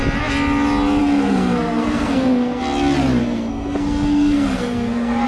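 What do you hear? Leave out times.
Racing car engines at full throttle, an orange Mini among them, their pitch repeatedly climbing and dropping with gear changes as the cars run down the straight past the listener.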